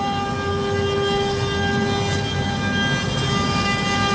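Spindle motors of a four-head CNC wood router running, each rated 2.2 kW: a steady whine of several held tones over an uneven low machine noise.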